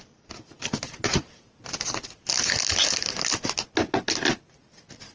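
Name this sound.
foil wrapper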